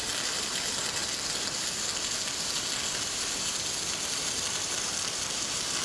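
MIG welding arc from a Tweco spool gun powered by a Thermal Arc Fabricator 181i, crackling steadily as a bead of aluminium is laid down, with sparks of spatter flying.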